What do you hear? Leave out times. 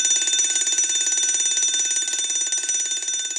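A night-time chorus of frogs chirps.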